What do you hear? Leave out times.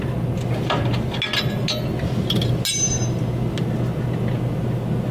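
Light, irregular metal clicks and taps from a hand tool being handled against the cabinet saw's motor mount and belt area.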